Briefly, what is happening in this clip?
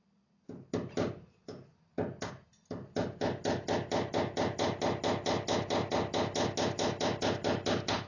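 A hammer driving a nail into the wall: a few uneven taps.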